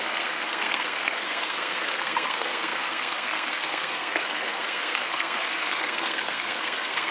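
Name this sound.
stream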